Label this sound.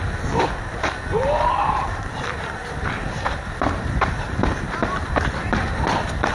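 footsteps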